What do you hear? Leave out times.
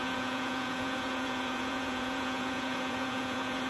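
Vacuum running steadily, its hose nozzle held at the entrance of a yellow jacket nest to suck up the wasps as they fly out: an even rushing hum with a steady motor whine.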